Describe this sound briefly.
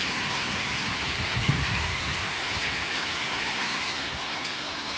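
Heavy rain pouring down steadily in a downpour.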